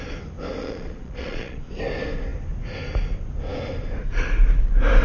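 A tree climber breathing hard close to a head-mounted microphone, with steady in-and-out breaths about once a second. A low rumble grows louder near the end.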